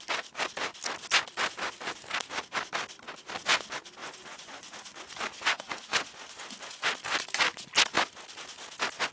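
Plastic side trim panel being handled and fitted back onto a BMW R1200GS motorcycle: a dense run of irregular clicks, taps and rattles.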